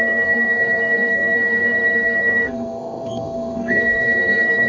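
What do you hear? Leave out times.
NEMA 23 stepper motors on a G540 stepper controller, running with a steady high-pitched whine.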